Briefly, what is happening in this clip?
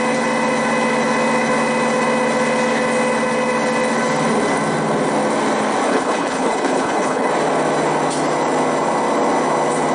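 Horizontal boring mill's spindle driving a disc-shaped milling cutter through a metal block under coolant spray: a steady machining whine with several held tones over a hiss.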